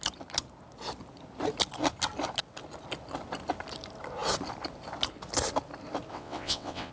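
A steak knife and metal tongs clicking and scraping against a wooden cutting board while steak is cut and eaten, with chewing. The clicks come irregularly, several a second at times.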